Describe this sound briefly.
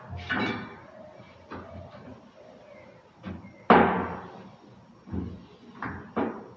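Irregular knocks and thuds as a large framed mesh panel is handled and stood on a hard floor, with a few sharper bangs.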